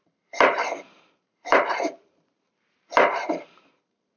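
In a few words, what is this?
knife chopping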